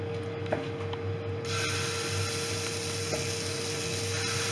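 Dosa batter hitting a hot non-stick tawa, starting a steady sizzling hiss about one and a half seconds in that carries on. Before it come a few light clicks of the ladle in the batter bowl, over a steady hum.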